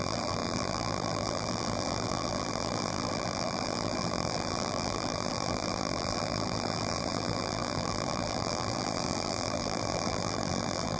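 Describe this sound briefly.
Handheld gas torch burning steadily, its flame blowing into a can lined with heat-shielding paste to heat a small piece of steel: a continuous, even rushing noise.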